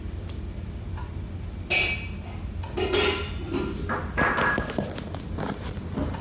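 Two kittens scuffling in play on a wooden floor and a fleece blanket: bursts of rustling and scrabbling, then a run of light knocks with two sharper knocks about four and a half seconds in.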